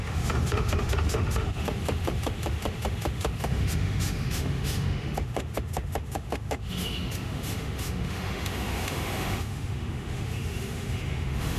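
Cleaver chopping cucumber and carrot on a wooden chopping block: quick, regular knocks of about five a second that stop about six and a half seconds in. Steady traffic rumble runs underneath.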